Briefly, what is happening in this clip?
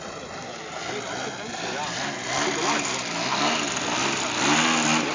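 Engine and propeller of a radio-controlled Extra 330SC aerobatic model plane.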